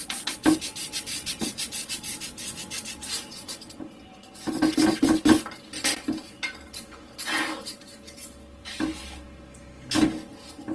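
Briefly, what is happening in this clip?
Utility knife sawing through a block of thermocol (expanded polystyrene foam): fast back-and-forth scraping strokes in two long runs with a short pause between them.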